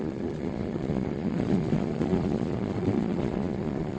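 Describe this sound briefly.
BMW R1100RS's flat-twin boxer engine running under way, heard from on board the motorcycle. The engine note is steady.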